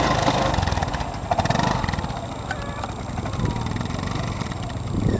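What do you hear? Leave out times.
Linhai 300 ATV's single-cylinder four-stroke engine running as the quad pulls away and drives off.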